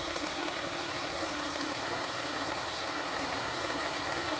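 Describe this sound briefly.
Hyundai Veracruz V6 engine starting and settling into a steady idle. It is run just after a fresh oil change so the oil level can be checked.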